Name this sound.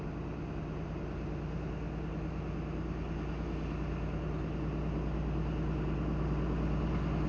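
train horn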